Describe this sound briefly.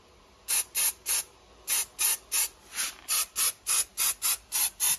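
Aerosol can of underbody protection coating spraying onto a car's front suspension and driveshaft boots.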